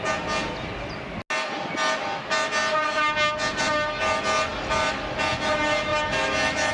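Many truck air horns sounding together: several held tones overlapping, with repeated short toots on top. The sound drops out abruptly for an instant a little under one and a half seconds in.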